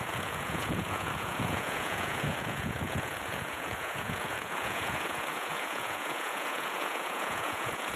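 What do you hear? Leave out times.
Heavy rain pouring steadily onto a rooftop terrace, with close, crackly drop hits on pots, leaves and the flooded floor.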